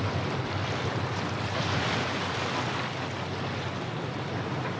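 Steady rushing noise of a river barge under way, water and wind, over a low steady engine hum. The noise swells a little about two seconds in.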